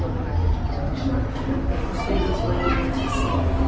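Indistinct voices of several people talking in a room, over a low steady rumble.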